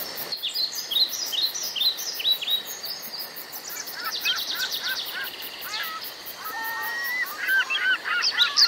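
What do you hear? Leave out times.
Songbirds singing.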